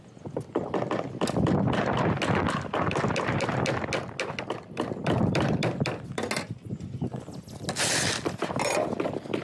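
Claw hammer striking nails into wooden planks laid on plywood formwork: a fast run of sharp, repeated knocks. A short rushing noise comes about seven and a half seconds in.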